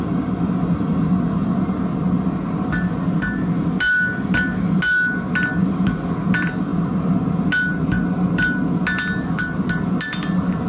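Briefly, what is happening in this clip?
Blacksmith's hammer striking hot rebar on an anvil to forge a spike, each blow ringing off the anvil.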